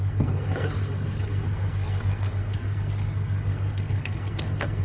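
Scissors cutting a sheet of 250-grit sandpaper: a few faint, sharp snips and clicks, mostly in the second half, over a steady low hum.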